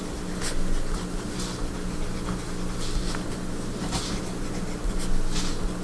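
TWSBI Diamond 580 AL fountain pen with a medium nib, writing in cursive on notebook paper: the nib scratches lightly across the page in short strokes, one word stroke after another.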